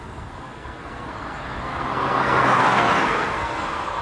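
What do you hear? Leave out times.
A vehicle passing by out of sight.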